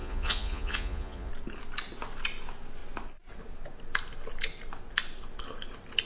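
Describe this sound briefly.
A person chewing a mouthful of veal and mushrooms in cream sauce close to the microphone, with many irregular short wet mouth smacks.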